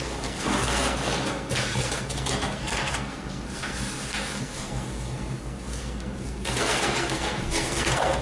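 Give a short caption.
Hands pressing and rubbing loose coconut fibre onto a foam surface, giving scratchy rustling in irregular bursts.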